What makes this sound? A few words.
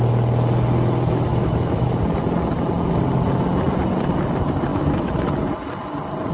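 boat engine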